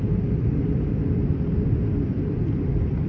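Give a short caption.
Airbus A321-200 cabin noise.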